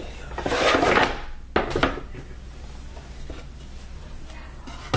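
Wooden drawer panels of an IKEA HEMNES dresser being handled: a rustling scrape about a second in, then two sharp wood knocks, and another knock near the end.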